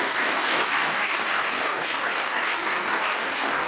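Audience applauding, a dense, steady sound of many hands clapping.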